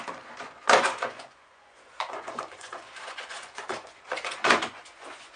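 Several short bursts of rustling and clatter from someone moving about and fetching things off camera, the loudest about half a second in.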